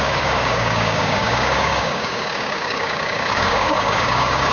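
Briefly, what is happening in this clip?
Four-wheel-drive truck engine working as the truck drives through soft sand dunes.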